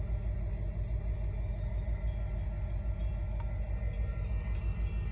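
Union Pacific freight train of hopper cars rolling past close by: a steady, loud rumble of wheels on the rails.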